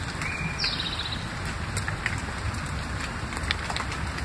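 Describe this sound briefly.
Rain falling steadily, with scattered sharp drips.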